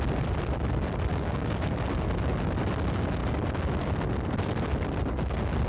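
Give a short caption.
Loud, steady rush of wind buffeting the microphone over the rumble of a passenger train's wheels running fast on the rails, heard from the open doorway of the coach.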